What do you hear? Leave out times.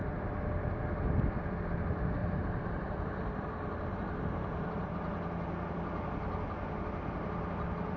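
Fortschritt E-516B combine harvester running under work: its diesel engine and threshing machinery give a loud, steady drone with a constant hum.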